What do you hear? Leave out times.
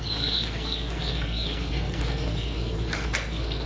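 A crowd of newly hatched domestic chicken chicks peeping nonstop, a dense chorus of short, high, falling cheeps, over a steady low hum. A few brief knocks or rustles break in.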